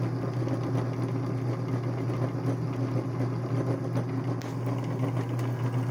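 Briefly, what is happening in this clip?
Salvaged 1/3-horsepower clothes-dryer electric motor running, turning a V-belt and pulley on a secondary shaft in pillow-block bearings. A steady low hum sits under a busy mechanical clatter.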